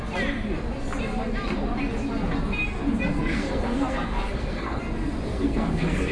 Minquan West Road Station - at the platform
Waiting for the train arrived at the platform, Binaural recordings, Sony PCM D50 + Soundman OKM II
Taipei City, Taiwan